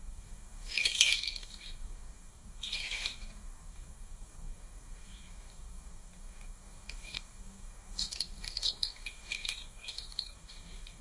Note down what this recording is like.
Playing with a rain nut bracelet, Recorded with a Tascam DR 40